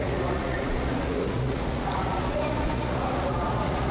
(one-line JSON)
{"title": "Taoyuan Station, Taoyuan City, Taiwan - walking in the Station", "date": "2016-10-12 18:11:00", "description": "From the train station to the platform, Station broadcast message sound, The train leaves", "latitude": "24.99", "longitude": "121.31", "altitude": "101", "timezone": "Asia/Taipei"}